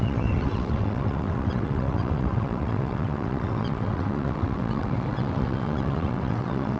Kruununhaka, Helsinki, Finland - Pier
Morning sleep on pier